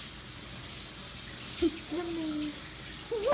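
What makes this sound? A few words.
voice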